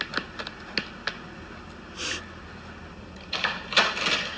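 A few sharp clicking taps of a cat's paw on a tablet screen, then, nearly three and a half seconds in, a louder flurry of clicks and rattling as a cat paws at the flap of a pet door.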